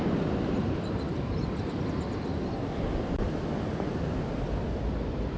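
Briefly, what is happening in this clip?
Steady rush of river water mixed with wind buffeting the microphone.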